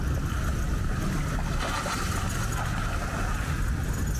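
Cars running slowly through muddy floodwater, engines at low revs and water churning around the tyres, over a steady low rumble.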